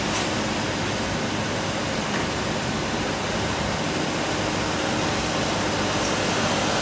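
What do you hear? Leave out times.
Asphalt paver's diesel engine and spreading gear running steadily: a loud, constant machine noise with a steady hum that does not change.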